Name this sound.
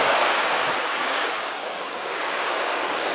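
ambient noise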